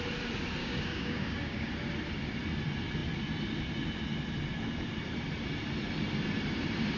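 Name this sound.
electric train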